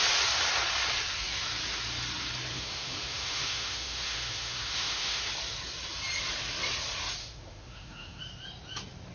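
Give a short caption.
Garden hose spray nozzle hissing as water sprays over garden plants, swelling and easing in strength.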